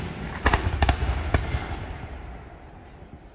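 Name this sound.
fireworks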